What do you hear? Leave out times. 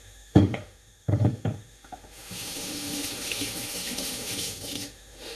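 A few knocks.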